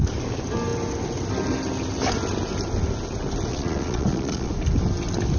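Water from a garden hose gushing and spattering steadily while a dog bites at the hose end and gulps at the jet.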